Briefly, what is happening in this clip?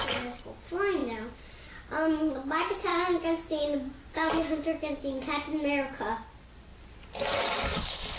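A child's wordless voice making drawn-out, pitch-bending vocal sounds while holding the toy monster trucks at the top of the ramp.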